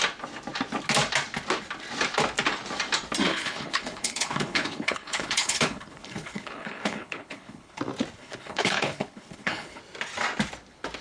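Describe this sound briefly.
Electrical wires being hauled up through a hole in a wooden wall with vice grips: irregular scraping, rubbing and clicking, with a few sharper knocks scattered through.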